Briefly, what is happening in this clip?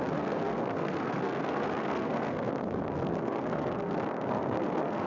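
Steady rush of wind over the onboard camera microphone of a Multiplex EasyStar foam model plane in flight.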